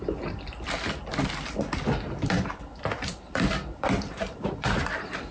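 Metal fork tapping and scraping in a foil tray of pasta bake: scattered small clicks, with four louder sharp clicks in the second half.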